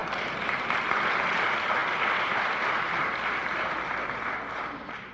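Audience applauding, a steady dense clapping that dies away near the end.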